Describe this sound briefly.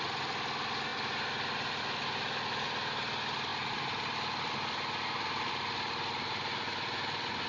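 Diesel power pack engine on a multi-axle hydraulic heavy-haul trailer running steadily as the loaded trailer creeps past.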